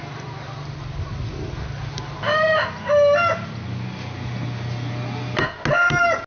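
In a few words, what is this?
rooster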